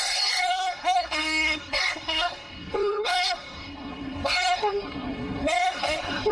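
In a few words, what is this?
train horn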